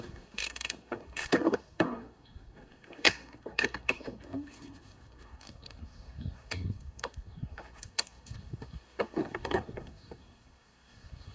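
Irregular clicks, scrapes and metallic rattles of hands and tools working on a Yamaha Vino 125 scooter's front bracket, disconnecting and removing the horn.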